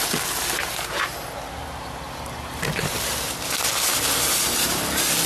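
Thin plastic shopping bag crinkling and rustling as it is handled and untied, in irregular crinkles with a quieter lull about one and a half seconds in and busier rustling in the last few seconds.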